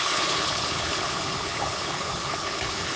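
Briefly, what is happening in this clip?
Boiling water hitting a pot of rice fried in very hot oil or ghee.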